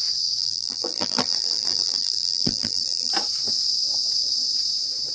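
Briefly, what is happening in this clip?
A steady high-pitched drone of insects, with scattered clinks and knocks of hand tools on a steel bench frame.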